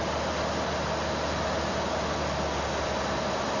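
Cirrus SR20 single-engine piston aircraft's engine and propeller droning steadily, heard from inside the cabin on a landing approach.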